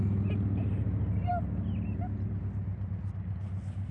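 A steady, low engine drone that slowly weakens, with a few faint short chirps over it.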